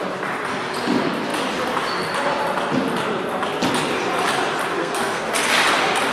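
Table tennis balls clicking off paddles and tables in an irregular stream of sharp taps, from the match and neighbouring tables in a large hall.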